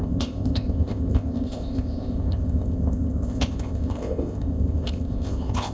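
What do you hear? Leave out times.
Two people biting into and chewing sub sandwiches, eating sounds with many short sharp crunches scattered throughout, over a steady low hum.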